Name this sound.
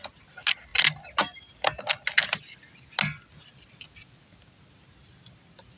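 rifle handling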